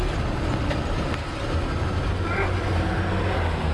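A bus engine and road noise heard from inside the moving bus's cabin: a loud, steady low rumble.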